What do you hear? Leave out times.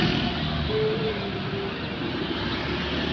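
Roadside traffic: motor scooters, cars and a small pickup truck driving past close by, their engines and tyres swelling and fading one after another.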